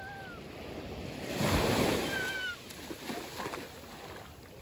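Shallow sea water splashing and sloshing around a child's legs as she wades, with a louder rush of water about a third of the way in. A few short, high-pitched chirps are heard over it.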